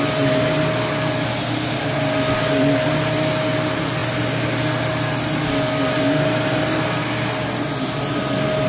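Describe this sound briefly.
Upright vacuum cleaner running steadily while being pushed across carpet.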